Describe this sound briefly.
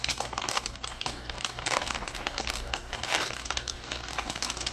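Crinkling and rustling of the wrapping being pulled off new wheel bearings by hand, a dense run of irregular crackles.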